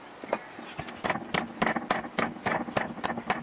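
Cleaver chopping raw beef ribs and bone on a wooden chopping block: one chop, then from about a second in a quick run of sharp chops, about four a second.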